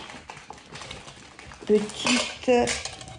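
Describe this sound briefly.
Small hard objects clicking and clattering against each other and the table as they are handled, in irregular knocks, a few of them sharper and louder.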